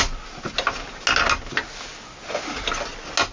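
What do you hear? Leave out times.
Hard plastic clicking, knocking and scraping as the hinged tilt stand of a plastic laptop cooling pad is worked up and down by hand and folded flat.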